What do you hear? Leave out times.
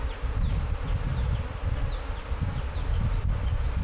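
Asian honey bees (Apis cerana) buzzing around combs that are being handled out of their hive, an uneven, fluctuating hum.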